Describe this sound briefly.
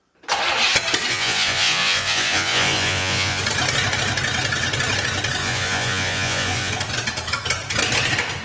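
V8 engine of a 1968 Pontiac LeMans being cranked over on the starter without catching: a short crank that dies away.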